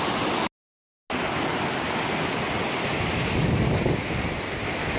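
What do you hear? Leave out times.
Steady rushing hiss of a shallow rocky creek with wind gusting on the microphone, swelling now and then.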